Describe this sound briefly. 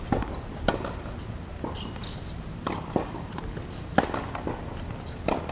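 Tennis rally on a hard court.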